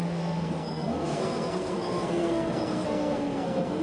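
Ride noise inside a moving passenger vehicle: a steady rumble under a motor whine that rises in pitch about a second in as the vehicle picks up speed, then slowly sinks.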